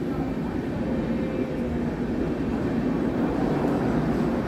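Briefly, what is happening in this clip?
Express train's passenger coaches rolling past as the train pulls out, their wheels rumbling steadily on the rails with a clickety-clack over the rail joints. The sound grows slowly louder as the train gathers speed.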